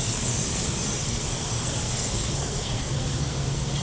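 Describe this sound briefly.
Woodland ambience: scattered short bird chirps over a steady low rumble.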